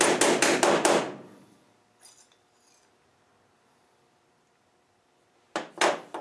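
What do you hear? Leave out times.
Clutch master cylinder being knocked hard against a workbench to drive out its piston and spring: a few sharp knocks.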